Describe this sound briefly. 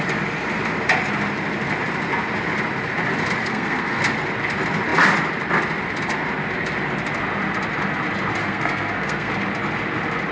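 Biomass straw briquette machine running steadily while extruding briquettes from its die: a dense, continuous mechanical noise with a low hum.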